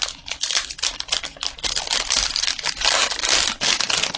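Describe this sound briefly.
Plastic trading-card pack wrappers crinkling as a pack is torn open and handled, a dense irregular crackle.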